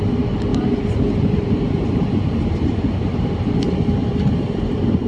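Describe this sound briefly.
Airbus A320 cabin noise on descent: a steady roar of the jet engines and airflow.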